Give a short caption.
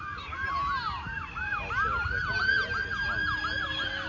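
Emergency vehicle sirens.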